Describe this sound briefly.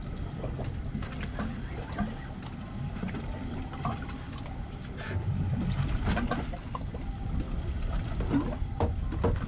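Water slapping against the hull of a drifting fishing boat over a steady low rumble of sea and wind, with scattered short knocks.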